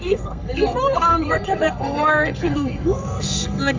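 A woman talking, with road traffic noise running underneath.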